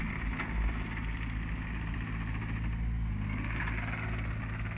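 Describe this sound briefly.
Kubota U25 mini excavator's diesel engine running steadily while the boom and bucket are worked.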